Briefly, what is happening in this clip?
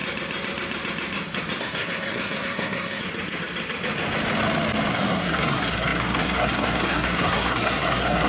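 Diesel engines of heavy construction machinery (dump truck and excavators) running steadily.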